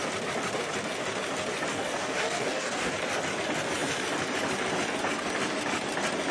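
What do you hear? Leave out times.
Antique Townsend 12-25 tractor running as it drives, a steady, dense mechanical clatter of engine and running gear.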